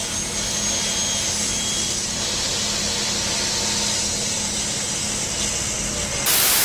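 Table saw running steadily with a low motor hum as an oak board is fed through it on a miter gauge. Near the end there is a flat burst of static hiss lasting about a second, and then the sound drops.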